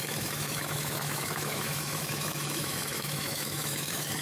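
Puffing snack production line machinery running steadily: a constant low hum under a broad, even machine noise.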